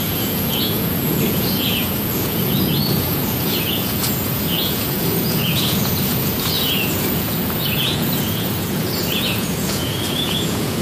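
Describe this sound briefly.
Woodland ambience.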